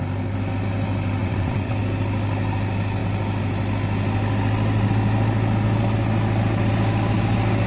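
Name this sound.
truck engine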